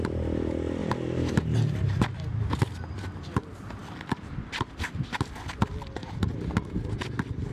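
A basketball being dribbled on a paved brick court, thumping about twice a second from about one and a half seconds in. Before that a motor vehicle's engine hums steadily, then drops in pitch and fades.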